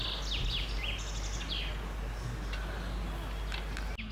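Small birds chirping, a cluster of quick high calls in the first second and a half and a few more later, over a steady low wind rumble on the microphone.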